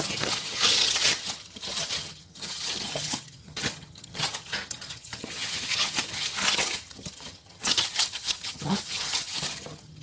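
Bubble wrap crinkling and crackling as it is pulled open and handled by hand, in irregular spells with brief pauses.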